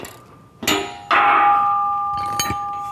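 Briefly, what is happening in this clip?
Ratchet wrench clicking in quick runs as bolts on a steel squat rack upright are worked loose and back in, with metal clinks and clanks.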